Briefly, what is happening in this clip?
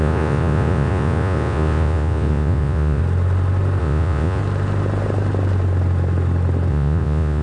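Cessna 152's four-cylinder Lycoming O-235 engine running at low taxi power, heard from inside the cabin as a steady low drone.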